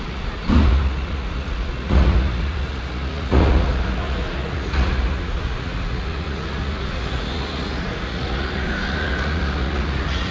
Datong Rd., Douliu City - Traffic and construction sound
In front of the convenience store, Traffic sound, Opposite construction beating sound